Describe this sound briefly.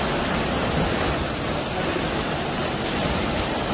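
Sea waves washing and foaming over low shore rocks: a steady rush of surf with no single crash standing out.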